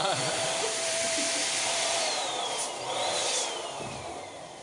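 Electric balloon pump blowing air in a loud, steady rush with a motor whine. About two seconds in, the whine starts to fall in pitch, and the sound fades away as the motor winds down.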